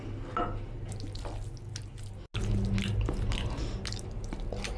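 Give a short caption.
Gravy from a glass bowl pouring and dripping onto rice.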